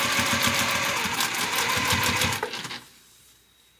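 Electric sewing machine stitching at a short stitch length in a fast, even run, sewing Petersham ribbon binding onto the edge of a corset. It stops just under three seconds in, leaving only faint background hum.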